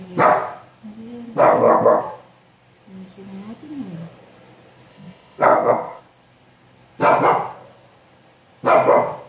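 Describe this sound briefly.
A small puppy barking.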